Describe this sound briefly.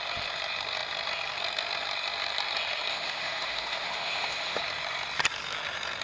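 Lego Technic 4x4's electric motor and plastic gear train whirring and clattering steadily as it drives over rough ground.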